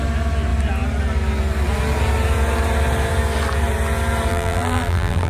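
DJI Mini 3 Pro quadcopter flying close by: a steady, many-toned propeller whine over a low rumble, its pitch dipping and wavering near the end as the drone manoeuvres.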